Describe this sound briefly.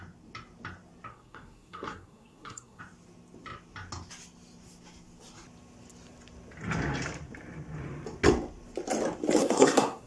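A kitchen drawer full of utensils and gadgets is opened and rummaged through.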